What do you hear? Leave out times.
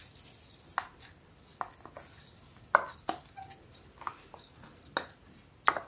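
Wooden spatula knocking and scraping against a bowl as rice is pushed off it into a pot of milk.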